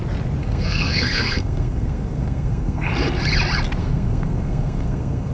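Spinning reel's drag buzzing in two short runs, about half a second in and again about halfway through, as a hooked striped bass pulls line. A low steady wash of wind and water runs underneath.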